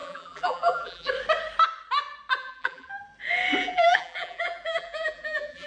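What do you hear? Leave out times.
A woman and a man laughing hard together, in repeated short bursts.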